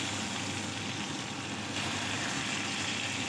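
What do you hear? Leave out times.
Semolina-coated fish shallow-frying in hot oil in a pan, a steady sizzle.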